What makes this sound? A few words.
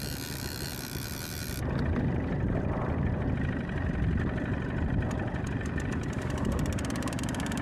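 outboard motor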